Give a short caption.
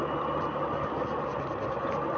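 Two-wheeler's engine running steadily while riding along a street, mixed with wind and road noise on the microphone.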